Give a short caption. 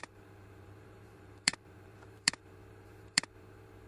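Seven sharp computer mouse clicks at uneven intervals, over a steady low hum in the background.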